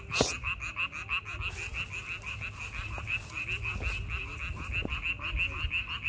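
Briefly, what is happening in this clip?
A dense chorus of many frogs calling at once: a continuous mass of rapid, overlapping croaks.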